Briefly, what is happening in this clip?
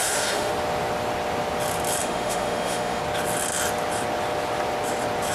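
Delta wood lathe running with a faint steady hum.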